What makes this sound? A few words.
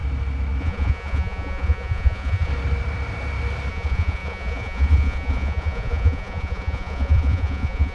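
fire engine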